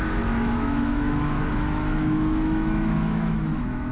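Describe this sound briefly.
In-car sound of a BMW E36 race car under hard acceleration, the engine revving up through the gears and dropping back at each shift.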